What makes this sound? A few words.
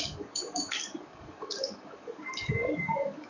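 chewing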